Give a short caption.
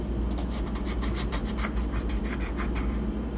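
Felt-tip marker scribbling over a shell in quick, dry scratching strokes. A few sharper clicks stand out.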